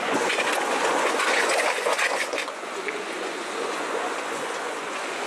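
A quick run of sharp clicks, scratches and knocks from close-up handling, lasting about two and a half seconds, then a steady hiss of wind and surf.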